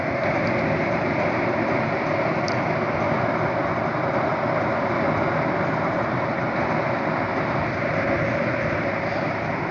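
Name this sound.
background noise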